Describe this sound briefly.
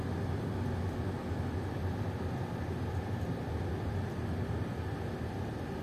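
Steady low rumble of a car's engine and tyres heard from inside the cabin while it drives slowly along a street.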